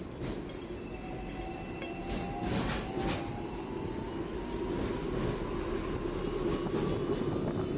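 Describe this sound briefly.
Hong Kong double-decker electric tram running along its street rails, heard on board.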